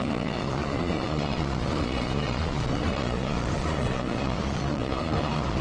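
Freight train's loaded container flatcars rolling past at close range: steady, loud wheel-on-rail noise with no let-up.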